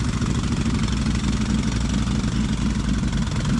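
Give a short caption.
ATV engine idling steadily.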